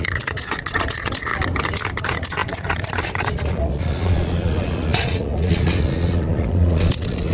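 Aerosol spray-paint can rattling with a fast run of clicks during the first half. After that it sprays in long hissing bursts with a couple of short breaks.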